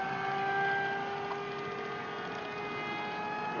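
Radio-controlled model floatplane's motor droning steadily in flight, one held pitch with its overtones.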